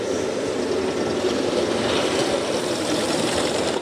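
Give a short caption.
Gauge 1 model train rolling along a garden railway track: a steady rumble of wheels on rails.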